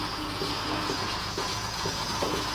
Halenfeld, Buchet, Deutschland - Eine Kuh wird automatisch gemolken /
Eine Kuh steht im Melkroboter und wird um 11 Liter Milch erleichtert.
One cow in the milking robot be pumped 11 liters of milk.
Germany, Germany, 6 July 2014, ~13:00